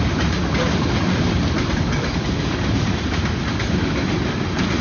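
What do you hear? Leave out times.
Loaded freight cars of a mixed freight train rolling past at close range: a steady rumble of steel wheels on rail with clicking as the wheels cross rail joints.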